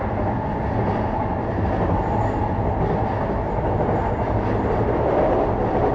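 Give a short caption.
JR East E233 series 5000-subseries electric train running at speed: a steady rumble of wheels on rail.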